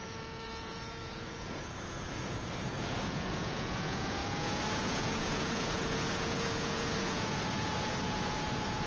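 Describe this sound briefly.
Electric motor and propeller of a small FPV model aircraft heard from the onboard camera.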